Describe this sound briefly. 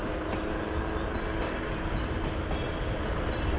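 Steady engine and road noise of a vehicle under way.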